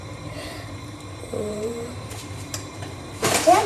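A person's short hummed sound a bit before halfway, over quiet room sound, then a couple of faint clicks and a voice starting near the end.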